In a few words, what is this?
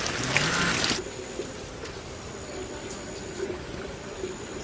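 rooster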